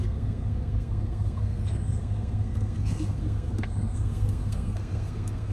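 Van engine running with a steady low hum, heard from inside the cabin, with a few faint clicks.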